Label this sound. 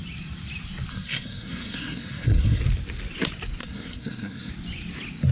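insects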